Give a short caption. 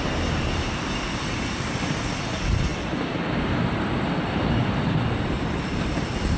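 Steady wind noise on the microphone of a camera riding on a moving bicycle.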